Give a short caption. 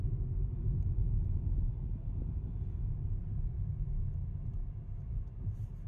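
Steady low rumble of a car's engine and road noise heard from inside the cabin while driving.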